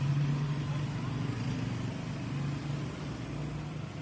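A motor running steadily with a low drone that wavers slightly in pitch.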